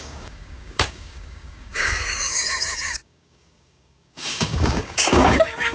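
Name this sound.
cat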